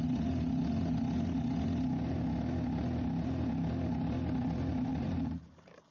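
MV Agusta Brutale motorcycle engine idling steadily, then cut off suddenly near the end.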